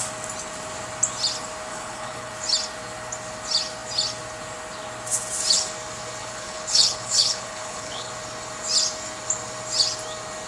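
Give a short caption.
Small birds chirping.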